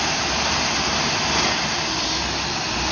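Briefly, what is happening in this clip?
Heavy diesel engine of a mobile crane running steadily while it lifts an overturned truck upright.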